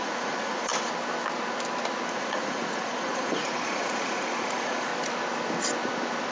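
Scattered clicks and taps of a yellow electrical cable and hands working at a blue plastic electrical box, the sharpest about half a second in, over a steady faint hum.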